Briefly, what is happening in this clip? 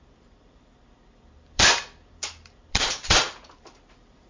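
Umarex Makarov ULTRA CO2 blowback BB pistol firing three shots.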